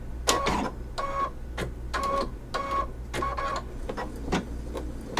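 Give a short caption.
Computerized embroidery machine stitching a free-standing lace design, its motor running at full speed with a steady whine.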